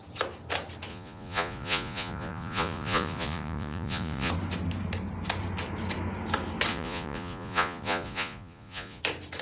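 A deck of tarot cards being shuffled by hand: soft, irregular card slaps and flicks, with a longer stretch of continuous rustling through the middle.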